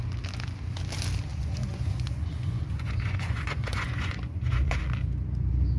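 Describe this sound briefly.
A cat crunching dry kibble: clusters of crackly clicks over a steady low rumble.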